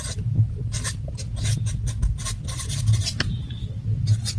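Felt-tip marker writing on paper: a quick run of short, faint scratching strokes.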